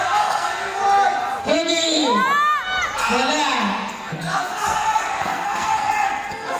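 Basketball being dribbled on a court during a game, with players and spectators shouting out several drawn-out calls in a large covered hall.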